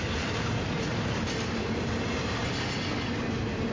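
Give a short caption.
Loaded double-stack intermodal container cars rolling past close by: a loud, steady rumble and clatter of steel wheels on the rails, with a few brief high-pitched wheel squeals.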